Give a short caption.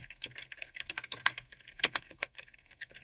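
Fast typing on a mechanical keyboard with Akko Penguin silent tactile switches, MT3-profile PBT keycaps, an FR4 plate and a Tofu60 aluminium case, a dense run of keystrokes.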